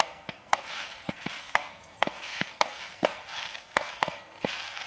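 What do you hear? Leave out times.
Aerial firework shells bursting.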